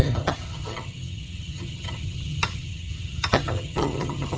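Scattered, irregular metallic clicks and taps of bolts, nuts and hand tools being handled during semi-truck driveshaft carrier bearing removal, over a steady low hum.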